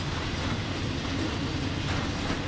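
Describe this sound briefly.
Freight train of trailers on flatcars rolling past close by, a steady heavy rumble of steel wheels on rail.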